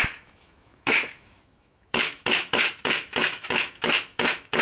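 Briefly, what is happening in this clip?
P14 full-metal CO2 airsoft pistol firing with blowback: a small click.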